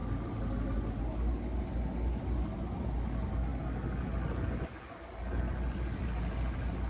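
Boat engine running under way, with heavy low rumble and wind buffeting the microphone; the rumble drops briefly about four and a half seconds in.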